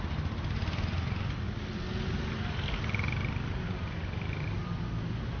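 Street traffic: small vans and a light truck driving past, their engines giving a steady low rumble.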